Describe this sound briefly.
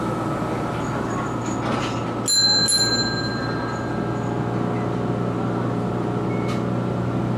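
Steady hum of a stationary Toyohashi Railway T1000 low-floor tram heard from inside the car, with a few faint clicks.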